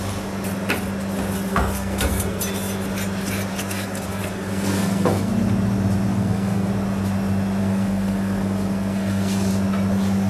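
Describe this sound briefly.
Bakery clean-up noises over a steady low hum.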